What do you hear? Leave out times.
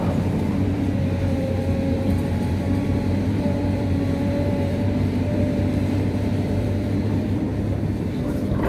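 SANY excavator's diesel engine running steadily under hydraulic load, with several sharp knocks as the bucket strikes rock and soil while cutting into the hillside.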